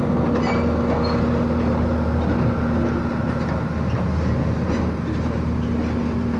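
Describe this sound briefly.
Freight train's boxcars rolling slowly past on the track: irregular clicks of wheels over rail joints over a steady drone, the sound fading gradually as the train draws away.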